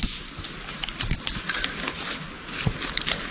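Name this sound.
handling noise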